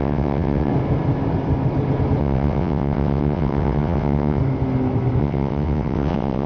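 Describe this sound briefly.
Polaris snowmobile's two-stroke engine running under way, with a steady droning note over track and trail noise.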